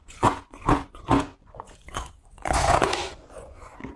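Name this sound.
ice eating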